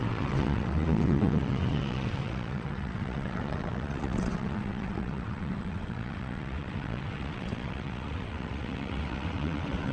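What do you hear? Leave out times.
Low, steady engine rumble with a slowly shifting pitch that grows gradually louder.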